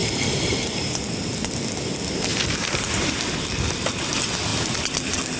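Wood campfire crackling: a steady hiss scattered with many small sharp snaps, with one louder snap just as it begins.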